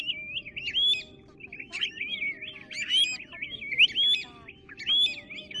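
Pacific golden plovers calling: clear whistled notes that rise and fall, several overlapping, in clusters about once a second. A faint steady hum lies underneath.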